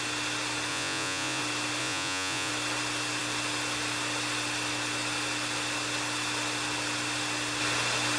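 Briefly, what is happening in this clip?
Electric hair dryer running steadily.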